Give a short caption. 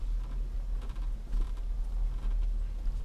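Steady low rumble of an off-road vehicle crawling slowly over a rocky dirt trail, with scattered knocks and clunks.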